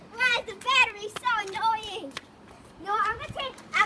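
Children's high-pitched voices calling out in short, unclear phrases about half a second in, again from about one to two seconds in, and near the end.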